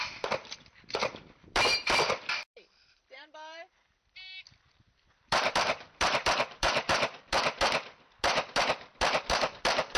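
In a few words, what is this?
handgun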